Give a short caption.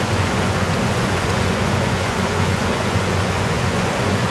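Fast stream water rushing and churning through a rocky channel: a steady, unbroken rush.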